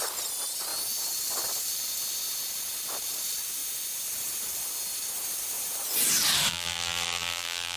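Angle grinder with a sanding disc rounding off the corner of a timber bed frame. The loud sanding noise drops at the start to a quieter steady hiss and thin high whine, then loud sanding returns about six seconds in and tails off near the end.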